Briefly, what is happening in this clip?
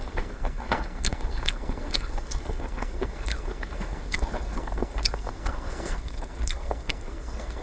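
A person chewing cooked beef close to the microphone: many small, irregular wet clicks and smacks.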